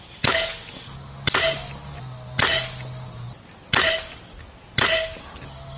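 Gare Falcon fully regulated PCP air rifle fired six times in a row, about one shot a second, each a sharp report that trails off briefly.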